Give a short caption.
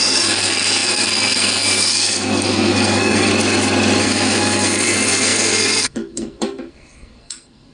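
Wood lathe spinning a honghuali blank while steel cuts into it.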